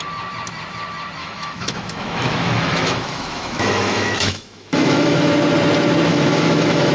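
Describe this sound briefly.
Scattered clicks, knocks and door sounds.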